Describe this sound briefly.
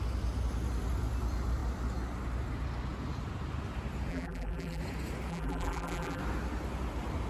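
Street traffic noise.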